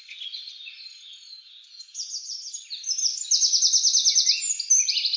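Wild songbirds singing: faint at first, then several fast, high trills of rapidly repeated notes from about one and a half seconds in, the loudest in the second half.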